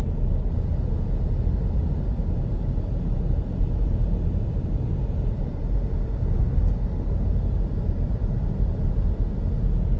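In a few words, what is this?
car road noise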